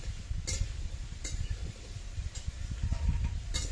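Metal spatula knocking and scraping against an iron kadai about four times, roughly a second apart, as raw potato and spiny gourd pieces are stirred, with a low rumble underneath.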